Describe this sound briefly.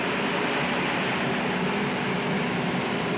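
75 kVA diesel generator set running steadily at constant speed, its engine hum loud and close from inside the open enclosure.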